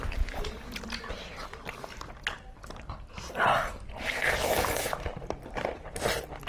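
Close-up eating sounds of pork curry and rice eaten by hand: biting and chewing, with wet clicks and smacks. A louder stretch of chewing comes about three and a half to four and a half seconds in.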